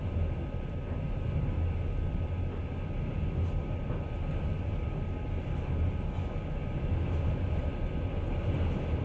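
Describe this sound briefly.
Passenger train carriage running along the rails, a steady low rumble heard from inside the carriage.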